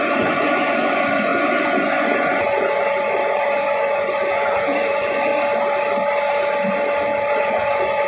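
Industrial rotary screw air compressors, one an Atlas Copco, running on load: a steady drone with a high whine on top, as the air pressure builds toward the unload point.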